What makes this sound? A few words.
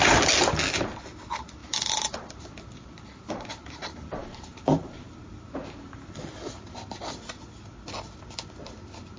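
plastic packaging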